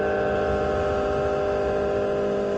Soundscapes > Nature
bovisand beach, Plymouth
capturing the waves and the rain at Bovisand beach in Plymouth
rain, sea, waves, beach, field-recording, water